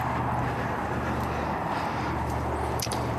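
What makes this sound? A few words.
door handle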